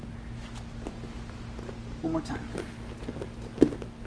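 Bare feet and bodies shifting on foam grappling mats as two grapplers get up and reset, with a few soft taps and one sharper thump near the end, over a steady low room hum.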